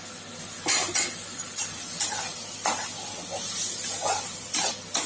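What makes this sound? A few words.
stirring pan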